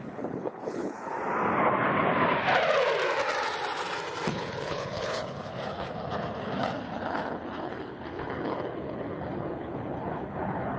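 Two jet aircraft making a low, fast pass, their noise swelling and gliding down in pitch as they go by. A sharp bang comes about four seconds in as a wall-of-fire pyrotechnic charge detonates, and the noise carries on as a steady rumble.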